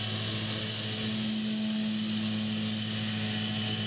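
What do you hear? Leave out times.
Claas Jaguar self-propelled forage harvester running under load while chopping standing rye: a loud, steady engine and machine drone.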